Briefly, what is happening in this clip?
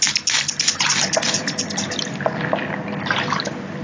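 Bubbling and dripping water.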